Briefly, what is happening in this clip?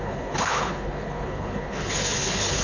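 Kitchen tap running into the sink while dishes are rinsed.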